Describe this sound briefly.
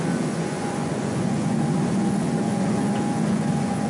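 Steady low drone of a motorboat's engine running underway, with the hull and water noise of choppy water.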